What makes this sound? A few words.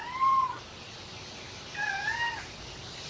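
kitten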